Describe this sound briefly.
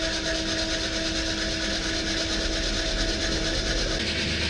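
Heat gun blowing into a bread-machine coffee roaster with the machine running: a steady rush of air over a constant hum. This is the early stage of the roast, the heat being slowly ramped up.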